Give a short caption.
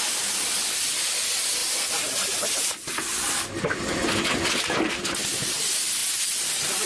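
Handheld plasma cutter cutting sheet steel.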